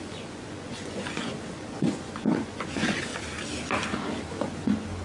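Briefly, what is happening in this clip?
Silicone spatula folding flour into whipped egg batter in a glass mixing bowl: soft wet batter sounds, with sharp knocks of the spatula against the glass at irregular intervals, about seven in all.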